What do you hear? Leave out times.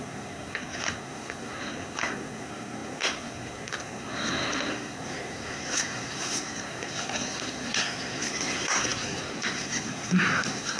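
Scattered sharp plastic clicks and taps with soft rubbing in between.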